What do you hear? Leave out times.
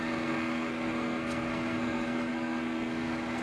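Cabin drone of an Airbus A320-232 in flight, heard inside the cabin beside the wing-mounted IAE V2500 turbofan engine: a steady, loud hum with several held tones over a rushing noise, unchanging throughout.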